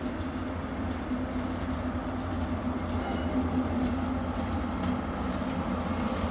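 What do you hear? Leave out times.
Diesel-hydraulic shunting locomotive of the DB class 290/294 type passing slowly.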